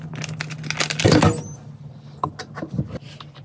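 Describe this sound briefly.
Chicken sizzling steadily in an Instant Pot's stainless inner pot on the sauté setting.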